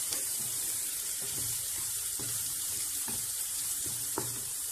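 Chopped onions and green chillies sizzling in hot oil in a non-stick wok, being fried toward golden brown, with a spatula scraping and stirring them about once a second.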